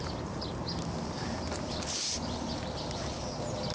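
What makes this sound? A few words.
footstep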